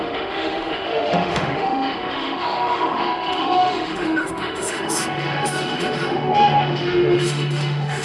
Franz Kafka's Museum, Praha, Czechia - (93e BI) Excerpt from the exhibition
(in that spot on the map - this is what you hear).
Recorded with Soundman OKM + Zoom H2n